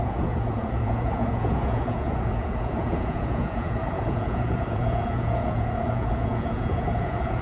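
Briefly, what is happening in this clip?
Steady running noise heard inside a JR East E233 series 0 electric train's motor car (MoHa E233-71), running between stations.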